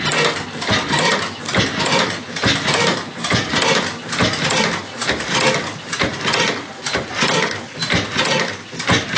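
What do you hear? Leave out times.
1912 Hornsby hot-bulb oil engine running steadily.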